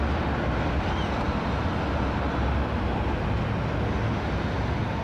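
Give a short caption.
Steady outdoor background rumble and hiss, strongest in the deep bass, with no distinct events.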